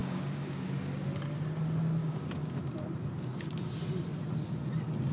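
Car engine running steadily with a low hum, heard from inside the cabin, as the car pulls away from a standstill.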